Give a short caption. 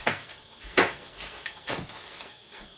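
Rummaging in a low kitchen cabinet: scattered sharp knocks and clatter.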